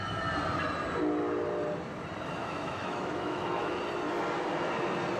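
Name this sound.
passenger train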